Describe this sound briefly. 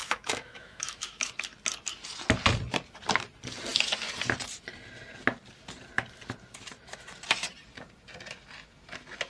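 Paper pages being handled: rustling, sliding and light taps of paper against paper.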